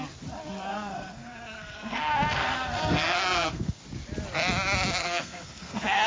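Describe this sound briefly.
Sheep bleating: about half a dozen quavering bleats from several animals, one after another.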